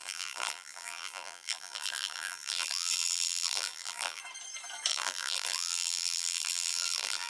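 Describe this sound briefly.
Cordless drill-driver running in two bursts.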